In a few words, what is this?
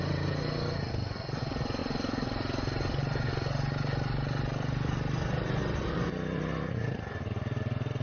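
vehicle engine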